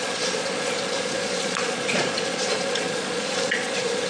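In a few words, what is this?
room noise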